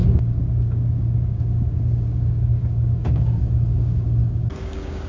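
Steady low rumble and hum of a passenger train, heard from inside the carriage, with a single sharp click about three seconds in. Near the end it cuts abruptly to a quieter, hissier ambience.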